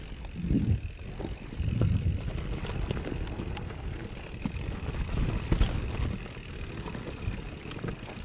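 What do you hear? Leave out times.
Mountain bike riding down a rough, rocky trail: tyres rolling and crunching over stones and dirt, with frequent sharp knocks and rattles from the bike as it hits bumps.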